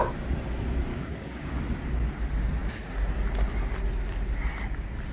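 Low, steady outdoor background rumble with a few faint clicks, and a short falling sound right at the start.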